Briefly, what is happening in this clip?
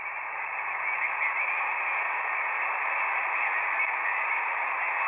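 Shortwave receiver audio in lower sideband while being tuned across the 40-metre amateur band: a band of static hiss broken by steady whistles of several different pitches as carriers are passed.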